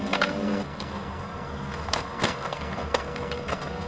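Skateboard rolling on smooth concrete with a steady low wheel rumble, broken by several sharp clacks of the board's tail popping and the wheels landing.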